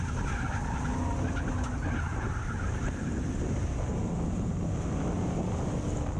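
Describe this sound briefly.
Ford Crown Victoria V8 race car engine running hard, heard loud from inside the cockpit, its note rising and falling several times as it drives on and off the throttle around the dirt track.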